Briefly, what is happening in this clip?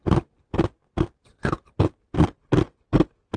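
Hard ice being bitten and chewed close to the microphone.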